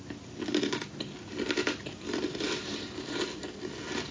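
A person chewing a mouthful of Funfetti corn-puff cereal in milk, in uneven bursts close to the microphone.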